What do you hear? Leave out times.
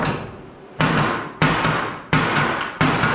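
Hammer blows on the wooden bed boards of an old truck, knocking them loose: about seven sharp strikes at an uneven pace, each with a ringing tail.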